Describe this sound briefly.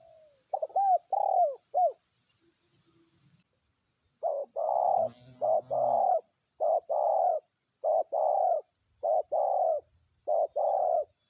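Spotted dove cooing.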